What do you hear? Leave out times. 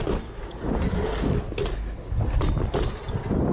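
BMX bike rolling on a concrete skatepark, its tyres giving a steady low rumble.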